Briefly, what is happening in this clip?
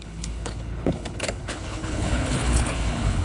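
Clicks and thumps from inside a car as the driver settles into her seat.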